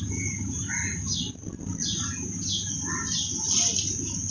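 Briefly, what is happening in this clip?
Small birds chirping.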